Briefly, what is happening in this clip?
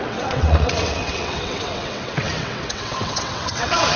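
Épée fencers' feet stamping and lunging on a piste over a wooden floor, with repeated thuds and knocks and occasional short high blade rings, over background voices echoing in a large hall.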